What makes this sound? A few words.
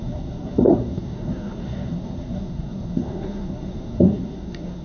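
wire cutters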